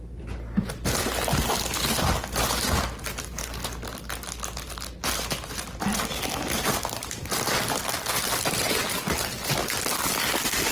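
Paper and plastic wrapping crinkling and tearing as a rolled diamond-painting canvas is unwrapped. It starts about a second in, with a few sharper crackles around two and a half seconds in.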